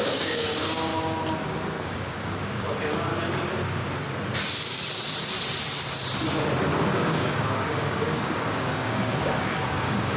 Sevilla, Provinz Sevilla, Spanien - Sevilla - Teatro Alameda - balloon filling
At the foyer ofv the Teatro de Alameda. The sound of balloons being filled with helium gas.
international city sounds - topographic field recordings and social ambiences
Sevilla, Spain, 9 October